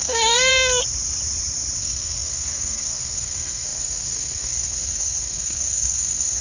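A tabby-and-white cat gives one short meow that dips and rises in pitch in the first second. A steady high insect drone runs underneath throughout.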